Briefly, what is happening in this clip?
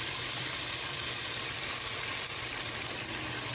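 Chicken frying in hot oil in a Presto electric deep fryer.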